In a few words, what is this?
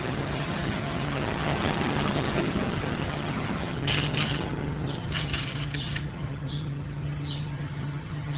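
street ambience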